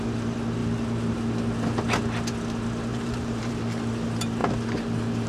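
Car moving slowly, heard from inside the cabin: a steady engine hum with road noise and a few short clicks in the second half.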